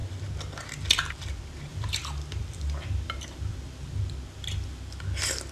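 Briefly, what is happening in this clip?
Close-up chewing and biting of raw seafood, with many irregular wet clicks and crunches between bites.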